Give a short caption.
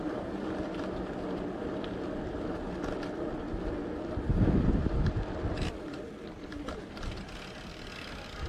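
Mountain bike rolling at speed, with steady tyre hum and wind rushing over the camera's microphone.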